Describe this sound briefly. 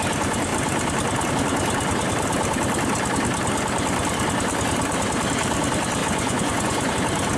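Long-tail boat engine running steadily under way, with a rapid, even knocking beat.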